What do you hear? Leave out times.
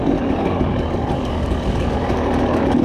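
Husqvarna TE300i two-stroke enduro engine under way on a dirt trail, its revs rising and falling with the throttle and dropping briefly several times as the throttle is rolled off.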